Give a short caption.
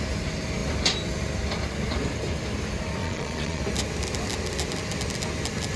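Heavy diesel construction machinery running steadily.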